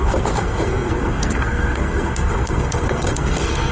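Scattered light clicks and taps of hands handling the cargo body of a radio-controlled Ural truck model, over a steady low background rumble.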